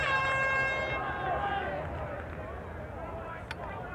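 A single steady horn blast, lasting about two seconds and fading out.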